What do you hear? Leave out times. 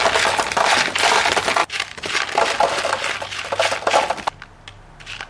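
Shards of broken glass clinking and crunching as they are scooped from a plastic sack with a plastic dustpan and stirred by hand, with some rustling of the plastic.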